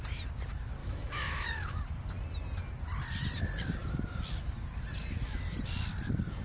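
A flock of gulls calling, many short harsh cries overlapping, over a steady low rumble.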